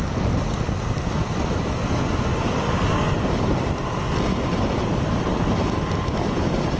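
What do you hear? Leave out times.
Steady wind rush over the microphone of a camera on a moving motorcycle, with the motorcycle's engine running beneath it.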